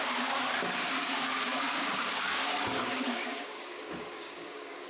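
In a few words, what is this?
water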